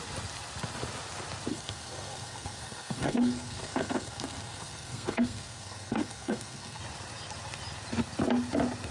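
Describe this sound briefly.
Sliced onions, garlic and green chillies frying in oil in a wok, a steady low sizzle.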